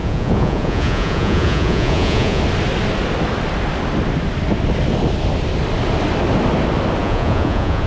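Ocean surf washing onto the beach, with wind buffeting the microphone and rumbling underneath. A wave breaks more loudly about a second in.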